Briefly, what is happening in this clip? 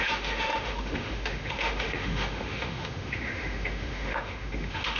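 Close-miked eating of crinkle-cut French fries: chewing and mouth sounds in several bursts of short, crisp clicks, with quieter pauses between.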